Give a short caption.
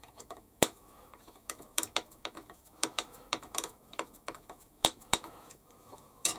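Irregular light clicks and knocks of metal parts being handled and unclamped on a drill press, as an aluminium toothed pulley is taken off.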